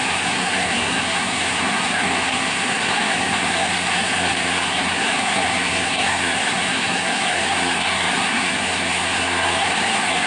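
A steady mechanical hum with an even hiss over it, unchanging in pitch and level.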